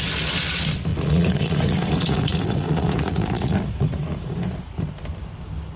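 Water spraying onto a potted Haworthia and splashing into a utility sink, in two bursts. The first stops about half a second in and the second runs to about three and a half seconds in, then it dwindles to dripping and trickling.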